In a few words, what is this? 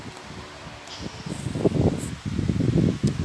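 handling noise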